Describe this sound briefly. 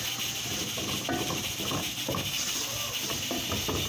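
Fish frying in oil in an aluminium pot on a gas stove: a steady sizzling hiss with scattered crackles and light knocks as the fish are turned.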